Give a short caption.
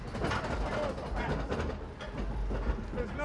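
Steady low rumble of a steel roller coaster train on its track.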